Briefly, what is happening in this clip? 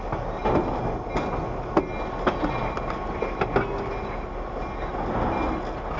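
Caboose of a slow-moving passenger train rolling over yard track: a steady rumble of wheels on rail, broken by irregular clanks and knocks from the trucks and couplers.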